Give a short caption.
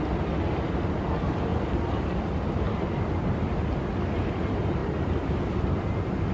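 Harbour ambience.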